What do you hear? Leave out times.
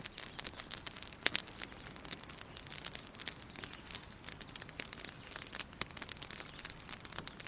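Wood campfire crackling, with irregular sharp snaps and pops over the steady rush of a river.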